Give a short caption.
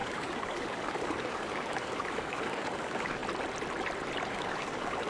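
Shallow river rushing steadily over stones, an even, continuous water noise.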